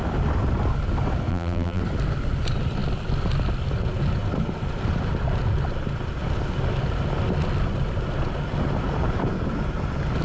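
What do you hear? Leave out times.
Wind buffeting a handlebar-mounted camera's microphone, over the rumble of bicycle tyres rolling on a dirt road, with a few faint ticks and rattles.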